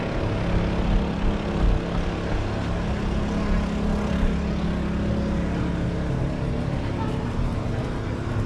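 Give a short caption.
A motor vehicle's engine runs close by on the street.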